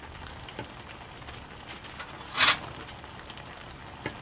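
Kimchi and pork back-rib braise simmering in a wide pan, a steady bubbling with small scattered pops and clicks. About two and a half seconds in comes a brief, loud, hissing burst of noise.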